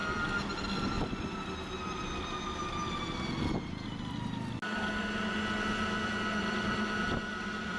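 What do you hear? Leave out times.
Three-wheeled rickshaw's motor running along a road: a steady whine over road rumble.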